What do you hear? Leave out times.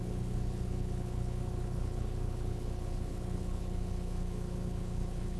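Steady tape hiss with a low electrical hum from a VHS recording copied through several generations; no other sound stands out.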